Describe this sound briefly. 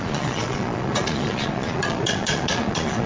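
A metal spoon clinking and scraping against a stainless-steel saucepan as boiled potatoes are mashed and stirred with butter and milk into a purée. The clinks come in quick clusters over a steady background noise.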